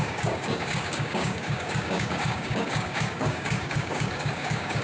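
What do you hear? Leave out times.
Log band sawmill running on a teak log.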